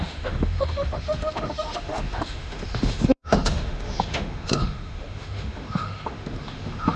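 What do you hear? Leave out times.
Chickens clucking in a coop, with many sharp clicks mixed in.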